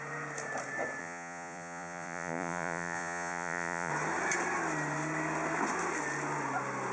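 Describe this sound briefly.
Jeep Wrangler TJ engine pulling steadily under load as the Jeep crawls up a steep, rocky hill, growing louder as it nears.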